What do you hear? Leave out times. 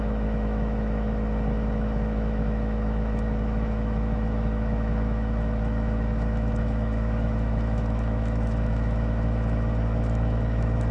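Nissan 370Z's 3.7-litre V6 engine running steadily, its note holding at a nearly constant pitch.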